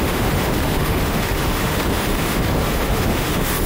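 Semi truck's diesel engine idling steadily, driving the power steering pump while the flow tester's restriction loads it toward 2,000 PSI.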